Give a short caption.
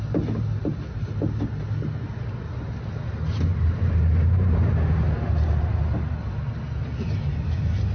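Clicks and knocks of hands working inside a car door's inner cavity while refitting an exterior door handle.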